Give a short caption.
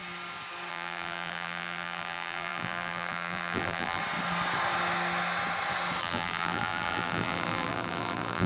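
Handheld electric detail sander running steadily as it sands the surface of a new boat rudder.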